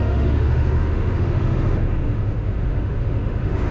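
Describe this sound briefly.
Heavily loaded semi-truck under way, heard from inside the cab: a steady low diesel engine drone with road and tyre noise on wet pavement.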